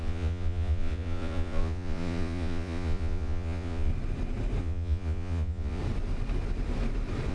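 Pilatus PC-6 Porter's turboprop engine running steadily, heard from inside the cabin together with the rush of air through the open jump door, a loud constant drone and wind noise.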